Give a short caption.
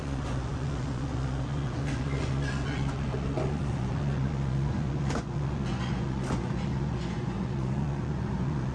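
Steady drone of commercial kitchen machinery, a low hum under a broad rush of air.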